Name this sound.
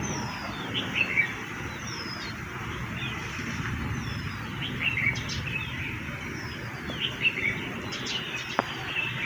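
bird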